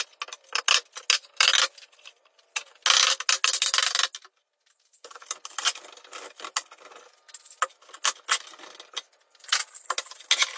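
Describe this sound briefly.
Glue-up sounds.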